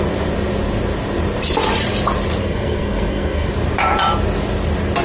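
Water going into a pressure cooker of tripe stew: a few brief splashes and light knocks against the pot, over a steady low hum.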